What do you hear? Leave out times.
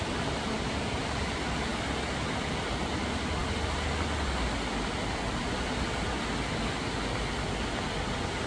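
A swollen river in flood rushing and churning against bridge piers, with heavy rain falling, makes a loud, steady rushing noise.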